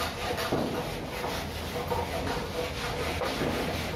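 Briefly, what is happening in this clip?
Felt whiteboard duster rubbing across a whiteboard, wiping off marker writing in faint strokes.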